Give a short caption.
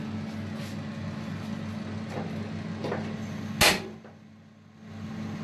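A steady low hum with two sharp clicks.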